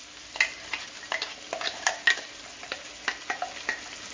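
Chicken pieces sizzling in hot ghee in a frying pan, with irregular sharp clinks, two or three a second, as a spoon scrapes ground masala paste out of a steel mixer jar.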